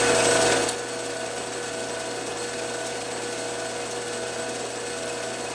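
Drill press motor running with a steady hum; it drops in level about half a second in and runs on.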